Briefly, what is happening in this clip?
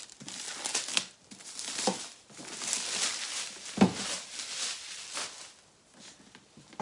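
Plastic film wrapping being torn and crinkled off a cardboard box in several stretches of rustling.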